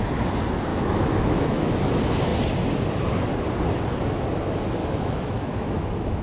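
Rough sea surf breaking and churning against coastal rocks, a steady continuous rush, with wind buffeting the microphone.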